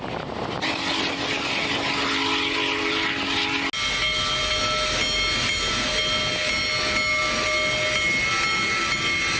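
Union Pacific Big Boy 4014 steam locomotive's whistle blowing one long blast, a chord of several low tones, starting about half a second in and lasting about three seconds. After a sudden cut, a loud steady hiss of steam comes from the slowly passing locomotive, with a few thin high ringing tones in it.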